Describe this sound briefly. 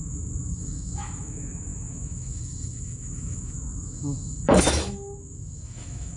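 Insects, crickets, chirring steadily and high-pitched throughout.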